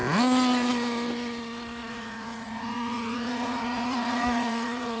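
Traxxas Nitro Slash RC truck's small two-stroke nitro engine revving up sharply in the first moment, then holding a steady high-pitched note at speed.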